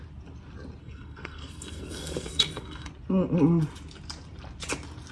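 Wet mouth sounds of eating sauce-soaked seafood boil: smacking and sucking, with a few sharp clicks and a brief hummed "mm" a little past three seconds in.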